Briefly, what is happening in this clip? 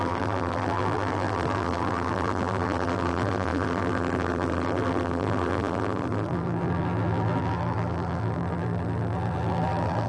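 Steady road noise inside a car at highway speed: a low engine and tyre drone with rushing wind and road hiss.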